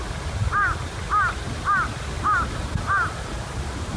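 A crow cawing five times in quick succession, a little under two caws a second, faint and distant.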